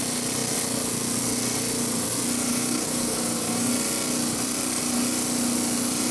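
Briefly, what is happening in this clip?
Lortone TS-10 10-inch lapidary trim saw running steadily, its blade grinding through a large block of soft Brazilian serpentine, with a constant motor hum under the cutting noise.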